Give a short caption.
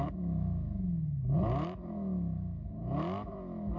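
Audi RS5 B8's 4.2-litre V8 revved repeatedly while stationary through an Akrapovic aftermarket exhaust: about six quick throttle blips, the pitch rising and falling back each time.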